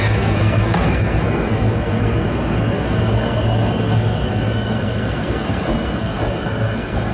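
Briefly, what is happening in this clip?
JR East E233-series electric commuter train starting off from the platform and pulling away, with a steady low hum and a thin high whine.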